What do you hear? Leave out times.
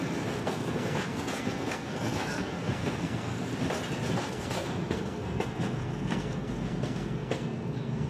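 Passenger train of coaches rolling past close by, its wheels clattering over the rail joints.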